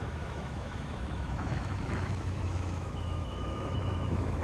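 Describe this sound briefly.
City traffic heard from a moving two-wheeler: a steady low rumble of the ride and road.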